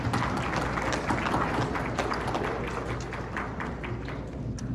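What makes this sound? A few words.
applause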